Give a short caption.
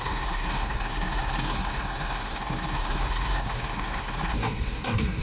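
Diesel engines of a JCB backhoe loader and a Massey Ferguson tractor running steadily at low revs.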